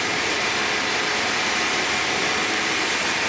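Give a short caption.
Steady engine and propeller drone of a Tecnam P92 Eaglet light aircraft in flight, heard from inside the cabin as an even, unchanging noise with faint steady tones.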